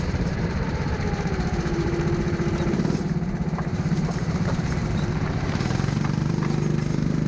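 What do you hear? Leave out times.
Go-kart engine running.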